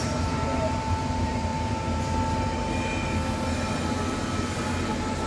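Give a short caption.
Steady machine hum with a thin, unchanging whine on top.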